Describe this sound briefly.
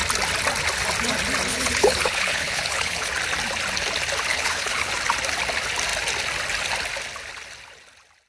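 Shallow mountain stream running over rocks.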